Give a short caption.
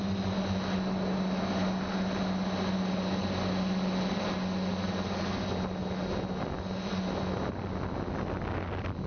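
DJI F450 quadcopter's four brushless motors and propellers in flight: a steady hum picked up by the camera on the airframe.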